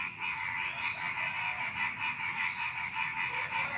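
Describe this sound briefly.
A dense, continuous night chorus of frogs and crickets calling all at once, steady in level.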